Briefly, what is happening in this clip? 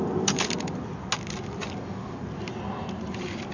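Plastic laptop case and frame being knocked and pried apart with a claw hammer: scattered sharp cracks, clicks and taps.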